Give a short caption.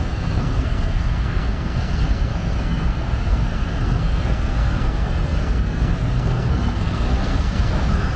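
Steady low rumble of road traffic, unbroken, with an even hiss above it.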